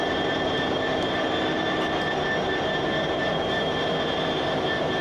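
Class 66 diesel locomotives on a freight train moving away, the rumble slowly fading, with a steady high-pitched ringing over it.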